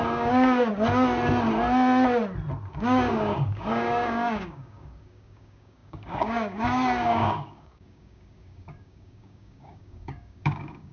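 Handheld stick blender whirring in short runs through thick chickpea and tahini puree, its pitch dipping as the motor bogs down in the paste. It stops about three-quarters of a second before the end of its last run, and the rest is a few light knocks of a spatula in the jar.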